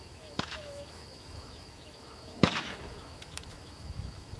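A single sharp crack about two and a half seconds in, the report that signals the mark being thrown for the retriever. It is preceded by a fainter click and followed by a light tick, over a steady high buzz of insects.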